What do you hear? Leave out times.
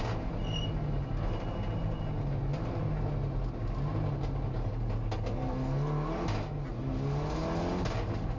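Mitsubishi Lancer Evo V rally car's turbocharged four-cylinder engine, heard from inside the cabin at stage pace. The engine pitch repeatedly climbs and drops back as it is driven hard through the gears and lifts for corners, over steady road and tyre noise.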